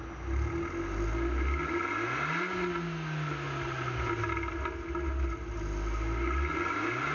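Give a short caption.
Abarth 500's turbocharged 1.4-litre four-cylinder through a UNICORSE aftermarket rear muffler.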